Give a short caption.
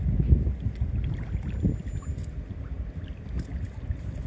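Wind buffeting the microphone.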